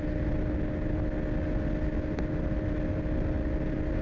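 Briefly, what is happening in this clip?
Bajaj Pulsar NS200's 199.5 cc single-cylinder, liquid-cooled engine running hard and steady in a high gear at around 120 km/h, heard from on the bike with wind rushing over the microphone.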